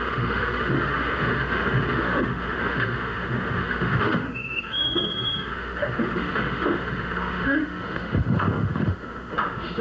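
Steady low electrical hum and hiss, with scattered short knocks and a brief high tone a little before the middle.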